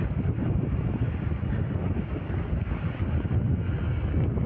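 Steady low wind buffeting on an action camera's microphone while riding a Hero XPulse 200 4V motorcycle, with the bike's running mixed into the rumble.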